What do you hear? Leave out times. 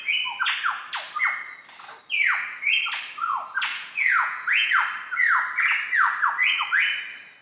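Superb lyrebird singing.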